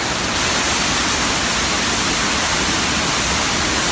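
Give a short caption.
Steady, loud rushing of the Iguaçu Falls, masses of water pouring down close by.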